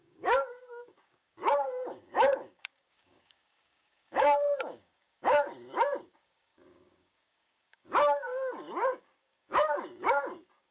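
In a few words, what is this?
dog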